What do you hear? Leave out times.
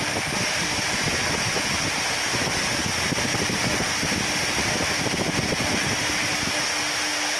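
Steady rushing noise of a running fan.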